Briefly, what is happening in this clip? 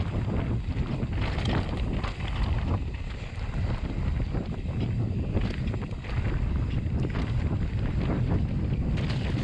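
Wind rumbling on an action camera's microphone during a fast mountain bike descent, with the tyres running over dirt and the bike clattering often over roots and rocks.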